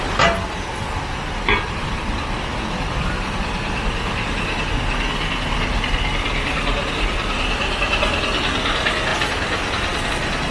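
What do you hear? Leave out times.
Road traffic on a city street: a steady rumble of passing cars and larger vehicles.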